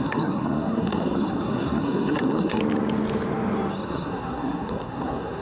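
Small birds chirping over the low steady hum of a vehicle engine, which fades after about four seconds; a few sharp clicks.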